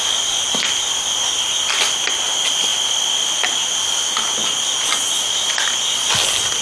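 Crickets trilling steadily in a continuous high chirring, with scattered faint clicks and taps from handling a portable speaker.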